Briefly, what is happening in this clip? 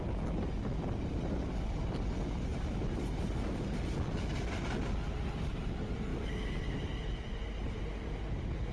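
Container freight train passing close by, its loaded wagons making a loud, steady rumble with a clickety-clack over the rail joints.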